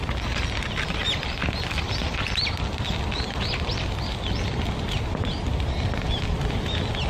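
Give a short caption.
Small wood fire crackling under a cooking pot.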